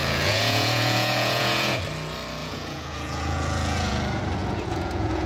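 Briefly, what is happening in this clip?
Monster truck engine revving hard, rising and falling in pitch through three loud stretches of throttle.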